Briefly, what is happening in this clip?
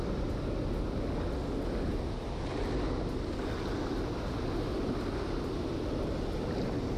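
Steady rush of water pouring out of a dam spillway and churning into the river, loud and unchanging.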